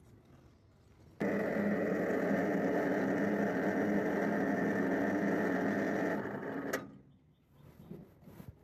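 Electric mini lift hoist motor running steadily while hauling a wheelbarrow load of M-sand up, starting suddenly about a second in and stopping about five seconds later. A single sharp clank follows just as it stops.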